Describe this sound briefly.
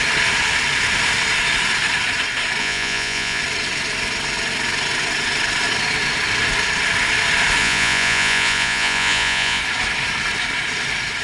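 A 390cc kart's single-cylinder four-stroke engine runs at speed on track, heard from on board. It is a steady drone whose loudness swells and eases gently as the kart goes through the corners.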